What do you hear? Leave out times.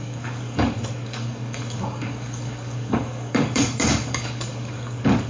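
Wire whisk stirring thick sweet potato cake batter in a clear mixing bowl, knocking and scraping against the bowl in a series of sharp clicks.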